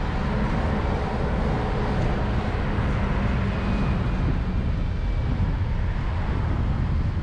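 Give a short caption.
Road traffic passing close by: car and vehicle engines with tyre noise over a steady low rumble.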